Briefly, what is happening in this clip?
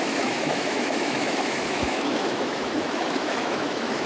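Steady rushing of running water, an even noise with no rhythm.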